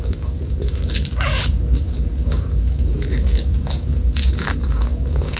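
Fingers picking and scratching at plastic wrapping tightly wound on a metal lightsaber hilt, making faint scattered crinkles and small clicks as he hunts for the loose end of the wrap.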